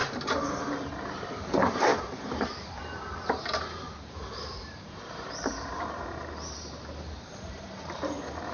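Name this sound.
mower handle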